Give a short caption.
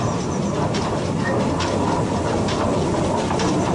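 A narrow-gauge steam locomotive working: a rush of steam and wheel noise builds up.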